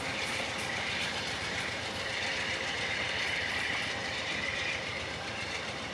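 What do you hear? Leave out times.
Amtrak passenger cars rolling past close by.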